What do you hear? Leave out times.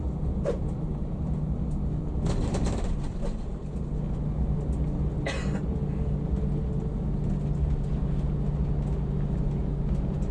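Mercedes-Benz OH 1526 coach driving along the highway.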